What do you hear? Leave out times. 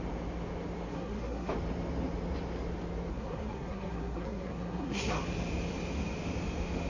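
Inside a JR 381 series electric train car at a stop.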